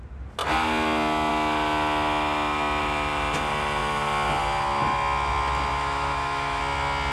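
Electric cab-tilt pump of an Isuzu four-axle truck starting suddenly about half a second in and running with a steady electric whine as it lifts the cab.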